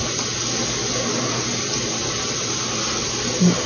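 Steady background hiss of room tone, with a short low hum near the end; no clear clicks from the plastic figure being handled stand out.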